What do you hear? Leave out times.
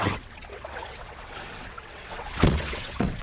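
Kayak being paddled with a double-bladed paddle: irregular blade splashes and water swishing around the plastic hull, with now and then a sharper knock or splash.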